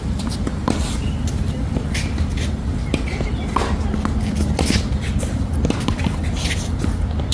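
A few short, sharp knocks, spaced irregularly several seconds apart, over a steady low rumble.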